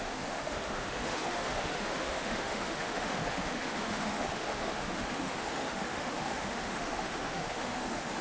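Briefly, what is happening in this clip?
Shallow rocky stream running over stones and small cascades: a steady, even rush and babble of water.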